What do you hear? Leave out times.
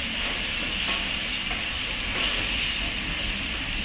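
Steam locomotive in a station: a steady low rumble and faint hiss.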